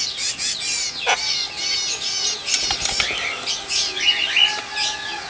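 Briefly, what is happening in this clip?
Rose-ringed parakeets chirping in fast, high-pitched chatter, with chickens clucking in the background and occasional sharp taps.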